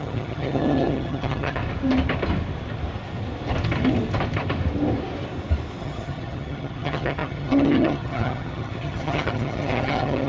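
Carriage wheels of a narrow-gauge steam tourist train clattering over rail joints, in clusters of sharp clacks every second or two over a low rolling rumble.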